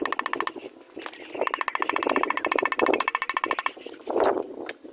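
A piston being tapped down through a ring compressor into its cylinder with a metal tool handle: rapid runs of light metallic taps, a short run at the start and a longer one of about two seconds after a brief pause.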